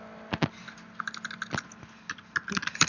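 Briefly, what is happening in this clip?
Typing on a computer keyboard.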